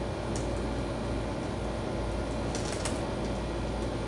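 Marker pen nib scratching on drawing paper in short inking strokes: a brief one about half a second in and a quick cluster near three seconds, over a steady hiss.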